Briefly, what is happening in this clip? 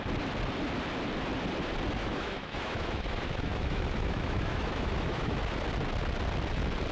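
125cc two-stroke kart engine running at racing speed, its pitch rising and falling through the laps, mostly covered by heavy wind rush on the onboard microphone. Loud throughout.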